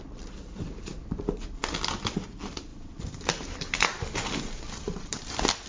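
Clear plastic shrink-wrap film being slit along a box edge with a knife, then pulled off and crumpled by hand: a run of irregular crinkling and crackling.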